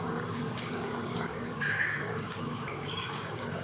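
Thick fish curry simmering in a kadai over a gas burner: a steady low bubbling rumble with a few faint pops.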